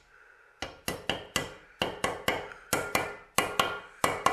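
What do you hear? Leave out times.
Ball peen hammer tapping rapidly and evenly around the edge of a greased roller bearing, driving it into a steel trailing arm's bearing bore.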